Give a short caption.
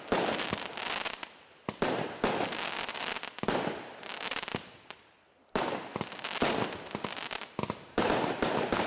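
Kimbolton 'Hell Yeah!' 1.3G firework barrage firing a rapid string of shots and bursting bangs.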